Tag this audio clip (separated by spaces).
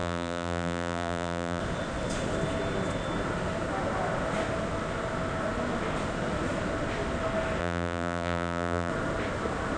Airport ambience environment field-recording people relaxing ttsvoice voice